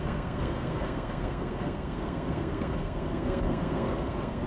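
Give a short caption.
Wind noise rushing in through a slightly cracked-open car window at highway speed, over steady road and tyre noise, heard inside the cabin of a 2014 Subaru Crosstrek driving through a high-wind snowstorm.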